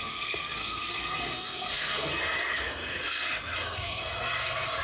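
Vacuum hose with a clear plastic nozzle sucking at a car's floor carpet, a steady rushing hiss that wavers a little as the nozzle moves.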